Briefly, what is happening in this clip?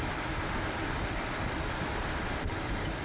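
Cessna Citation Bravo's Pratt & Whitney PW530A turbofan engines running at ground idle, heard inside the cockpit as a steady rush with a low hum.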